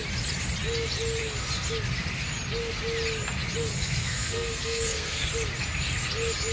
Soundscapes > Nature
Starlings, Dash and metal grinding 08/09/2023
Puppy is scared hearing the metal grinder for a first time
grinding, metal, puppy, scarred